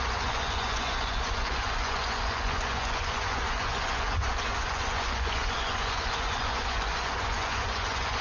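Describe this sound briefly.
Steady even hiss of background noise.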